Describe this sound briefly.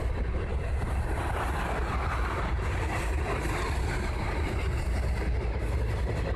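Loaded rock hopper cars of a freight train rolling past, a steady heavy rumble of steel wheels on the rails with scattered sharp clicks.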